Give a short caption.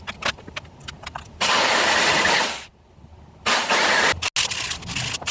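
Corded jigsaw cutting wood: a few handling clicks.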